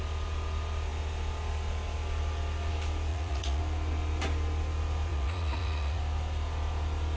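Steady machine hum with a deep rumble throughout, and a few light metallic clicks in the middle as the aluminium pot lid is handled and lifted.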